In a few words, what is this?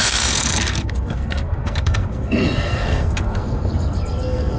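cordless ratchet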